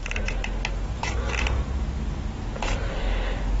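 Light plastic clicks of a hot glue gun's trigger and feed being squeezed several times, most in the first second and a half and one more near three seconds; the gun is not feeding glue properly. A low steady hum runs underneath.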